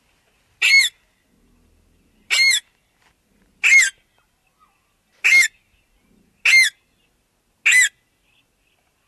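Alexandrine parakeet giving seven short calls, spaced about a second to a second and a half apart, each call arching up and then down in pitch.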